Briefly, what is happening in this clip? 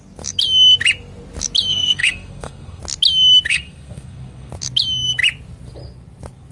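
Caged ashy tailorbird singing.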